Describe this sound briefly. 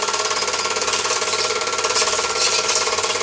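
Super 8 film projector running: a steady mechanical whir with a constant hum.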